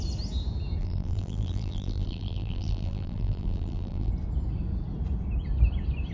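Small birds chirping in short, high, downward-sweeping calls, with a quick run of chirps near the end, over a steady low outdoor rumble.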